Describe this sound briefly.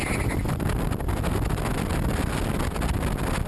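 1997 Nissan Skyline R33 GTS-t's turbocharged straight-six running under hard driving, its revs climbing several times, while the tyres squeal repeatedly as the car slides through the turns.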